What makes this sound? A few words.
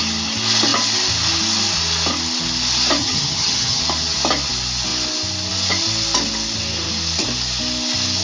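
frying food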